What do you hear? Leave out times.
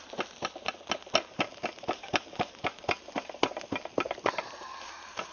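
Kothu roti being chopped on a flat griddle with two metal blades.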